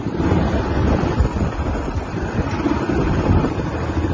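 Wind rushing over the microphone of a moving motorcycle, with the bike's engine running underneath.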